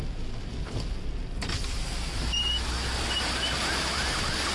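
A vehicle's side window opens about one and a half seconds in, and the loud rush and splash of deep floodwater churned up along the vehicle's side comes in over its engine. Near the end a fire truck siren starts faintly behind, wailing in rising and falling sweeps.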